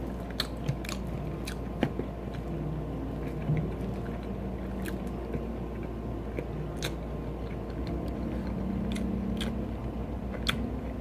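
A man quietly chewing mouthfuls of spicy chicken poutine (fries, gravy and chicken), with scattered short clicks and smacks of mouth and fork.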